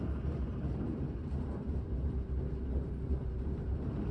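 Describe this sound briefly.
Cabin noise of a city bus on the move: a steady low rumble of road and drivetrain, with a faint whine that rises in pitch a couple of times as the bus picks up speed.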